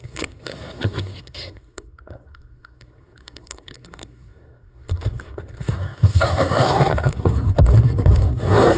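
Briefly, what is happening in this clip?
Handling noise: paper towel and a cardboard box rustling and scraping, with sharp little clicks. It comes in three bursts with short quiet gaps, and the last burst is the loudest, with fingers rubbing close to the microphone.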